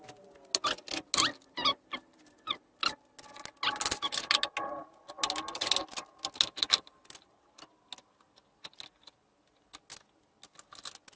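Scattered light clicks and knocks of a metal speed square, a pencil and small wood pieces being handled on a wooden stool, with a faint steady hum under the first half.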